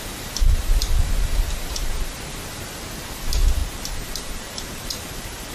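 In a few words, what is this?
computer mouse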